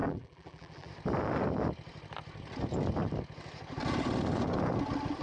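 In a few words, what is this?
pit bike engine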